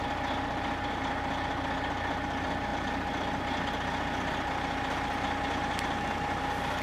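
Large truck engine idling steadily, a constant low rumble with a steady hum over it.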